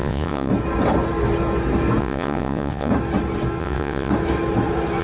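Moving commuter train heard from inside a passenger coach: a steady rumble with several clanks of the wheels over rail joints in the first three seconds. Under it the F59PH locomotive's Nathan K5LA horn holds a steady chord, breaking off briefly near the end and sounding again.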